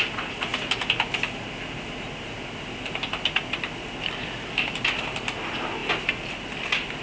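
Light, irregular clicks and taps, some bunched in quick clusters, from a signer's hands and bracelets moving and touching, over a steady hiss.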